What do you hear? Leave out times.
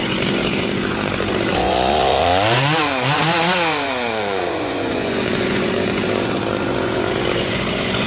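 Two-stroke chainsaw running at high revs while cutting the felling notch into the trunk of a red oak.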